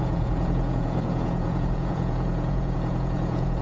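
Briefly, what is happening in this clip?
Honda CBR650R's inline-four engine running at low, steady revs through the first two-thirds.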